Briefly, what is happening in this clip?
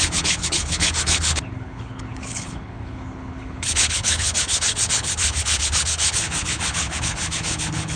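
Hand sanding of cured body filler on a car's steel body panels with a sanding sponge and sandpaper, in rapid back-and-forth strokes.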